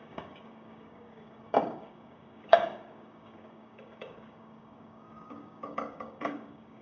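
Metal knocks and clicks as a mechanical seal is pushed onto a pump shaft with a metal fitting tube. There are two sharp knocks about two and three seconds in, then a cluster of lighter clicks near the end, over a faint steady hum.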